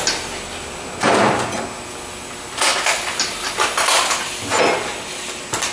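Scattered metallic clinks and knocks of mechanic's tools being handled, the loudest a sharp knock about a second in, followed by a run of lighter clicks.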